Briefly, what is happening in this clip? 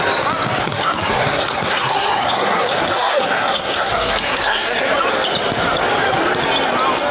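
Live court sound of a basketball game in a gym: a basketball bouncing on the hardwood floor with sharp knocks, under many voices talking and shouting around the court, echoing in the hall.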